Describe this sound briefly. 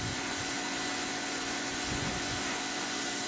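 Sun Joe SPX6000C 40-volt cordless pressure washer running.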